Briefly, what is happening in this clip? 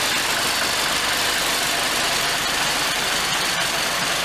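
Tata truck's Cummins diesel engine idling steadily, kept running to circulate coolant during a coolant flush.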